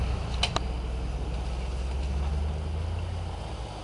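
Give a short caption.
Land Rover four-wheel-drive engines running at low speed as the vehicles crawl through mud, the low engine note rising and falling from shot to shot.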